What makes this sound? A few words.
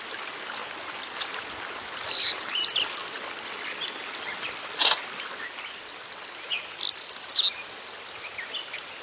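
bird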